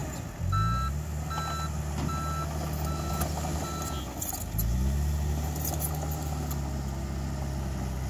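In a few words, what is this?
bulldozer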